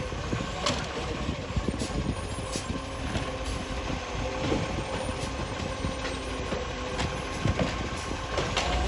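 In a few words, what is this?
garbage truck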